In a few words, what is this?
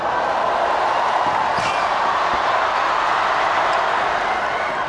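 tennis rally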